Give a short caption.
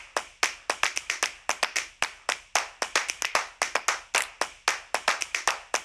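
Hand clapping in a quick rhythm.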